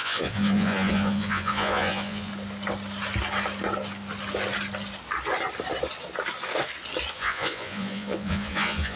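Hands mixing raw river fish pieces with lemongrass, salam leaves and torch ginger flower in a plastic basin: wet, crackly rustling with many small clicks. A low steady hum runs under it for the first half and comes back near the end.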